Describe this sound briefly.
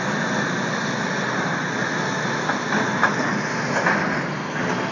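Steady drone of tracked excavators' diesel engines working, mixed with road traffic.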